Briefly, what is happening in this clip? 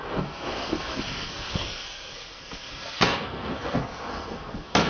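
Three rifle shots fired at a Cape buffalo.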